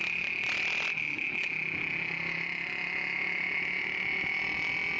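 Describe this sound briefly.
Small motorcycle engines running at speed along a road, with a steady high whine that drifts slowly up and down in pitch.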